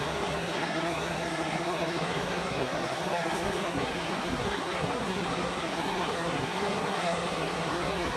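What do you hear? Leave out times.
Steady mechanical hum of PVC window profile welding machinery running, made of several constant tones with no breaks or knocks.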